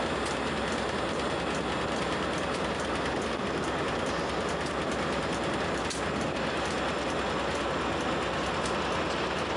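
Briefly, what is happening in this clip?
Container freight train's wagons rolling past close by: a steady, loud rumble of steel wheels on the rails, with occasional sharp clicks and clacks.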